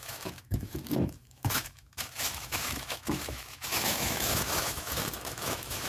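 Tissue paper rustling and crinkling as it is handled inside a cardboard box: a few sharp crackles, then steady rustling from about three and a half seconds in.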